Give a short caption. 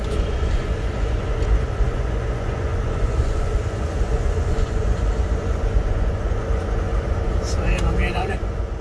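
Semi-truck engine running under way as the truck pulls out, heard from inside the cab as a loud, steady low rumble.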